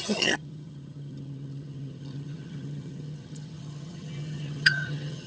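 A motor vehicle engine running steadily, its low hum growing slightly louder, after a short loud noise at the very start and with a sharp click about four and a half seconds in.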